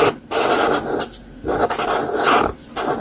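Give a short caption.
Felt-tip marker writing cursive letters on paper: short, irregular strokes of the tip across the sheet, broken by brief pauses between letters.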